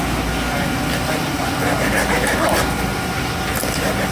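Knife cutting along a whole sailfish's skin and flesh, with a run of sharp scraping clicks in the last second or so, the loudest at the end, over a steady low machine hum.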